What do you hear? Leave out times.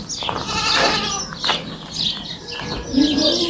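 Goats bleating.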